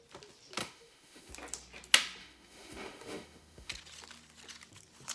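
Paper cash envelopes and bills being handled: light rustling and small clicks, with one sharp click about one and a half seconds in.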